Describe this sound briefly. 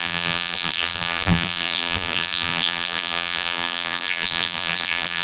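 Flour-dredged burbot chunks deep-frying in oil in a cast iron skillet: a steady sizzle with scattered crackles.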